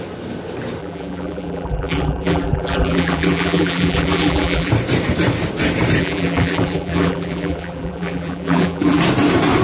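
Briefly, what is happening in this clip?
A large cardboard box being opened by hand: the cardboard scrapes and rustles in several stretches.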